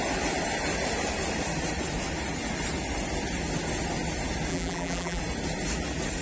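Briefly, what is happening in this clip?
Freight train of open-top steel wagons passing at close range.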